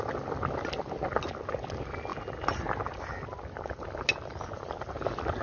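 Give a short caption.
Fish curry bubbling at a full boil in a metal pot while a metal ladle is stirred through it, clinking against the pot now and then.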